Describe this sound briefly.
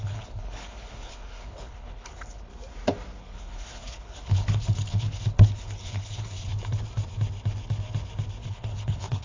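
Paper towel rubbing in quick scrubbing strokes, wiping old thermal paste off a graphics card's GPU chip and cooler.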